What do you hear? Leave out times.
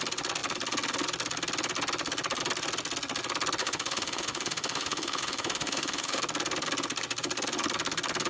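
1973 Kenner cassette movie projector running as its hand crank is turned.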